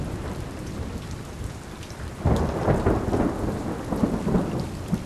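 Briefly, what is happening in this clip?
Thunderstorm.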